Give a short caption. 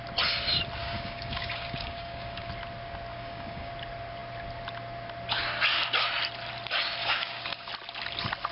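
A boat's motor running steadily on the water, with several short bursts of water splashing and sloshing against the hull.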